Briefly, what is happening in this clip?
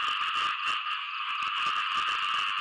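A chorus of khiat i mo frogs, a small Thai frog, giving dense rapid rattling calls. The males are calling for mates after rain.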